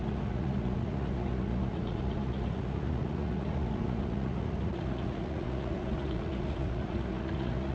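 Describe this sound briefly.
Electric fan running steadily as it blows air into the silo: a constant motor hum over a rush of air.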